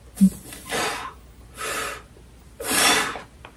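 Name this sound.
breathing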